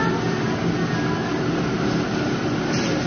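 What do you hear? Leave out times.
Steady low rumble and hum of supermarket background noise, with a couple of faint clicks.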